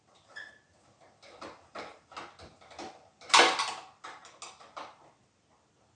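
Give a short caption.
Metal clicks and clinks of a wrench working loose the black-painted travel bolt behind the gas regulator of a drum coffee roaster.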